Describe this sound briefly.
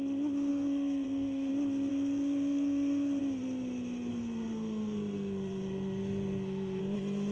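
Suzuki GSX-R750 K5's inline-four engine at high revs on track.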